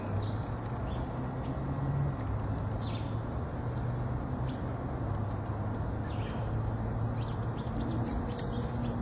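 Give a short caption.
Small songbirds chirping in short, scattered calls over a steady background hiss.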